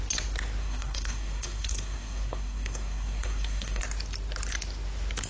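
Stones being placed on and taken off a large wall-mounted Go demonstration board, in a quick irregular run of sharp clicks and clacks as moves are replayed.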